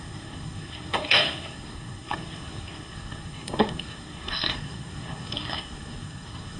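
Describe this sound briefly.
Metal ROTO NT tilt-and-turn window fittings clicking and knocking against the window sash as they are handled and pushed into place: a few sharp clicks.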